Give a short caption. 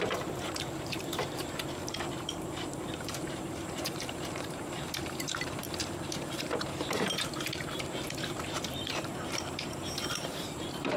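Scattered light clicks and clinks of chopsticks against porcelain rice bowls and plates as people eat a meal, a few sharper knocks among them, over a steady low hum.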